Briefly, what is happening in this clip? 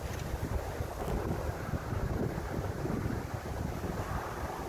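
Wind buffeting the microphone.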